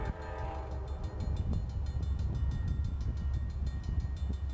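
A distant freight locomotive horn sounds briefly as a chord at the start and fades. A steady low rumble runs on underneath from the approaching freight train.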